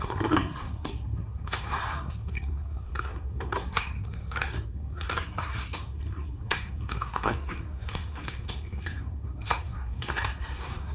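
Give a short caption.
Close-miked biting and chewing of boiled corn on the cob, with many short, crisp, irregular clicks and wet mouth sounds.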